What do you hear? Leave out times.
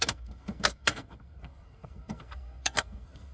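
A combination wrench clicking and clinking on the nuts of the air-suspension compressor cover in the spare-wheel well. A few separate knocks come first.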